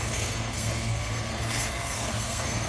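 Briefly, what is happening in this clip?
Loaded ore gondola wagons of a freight train rolling past on the rails, over a steady low diesel engine hum.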